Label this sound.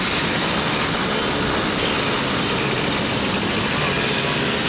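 moped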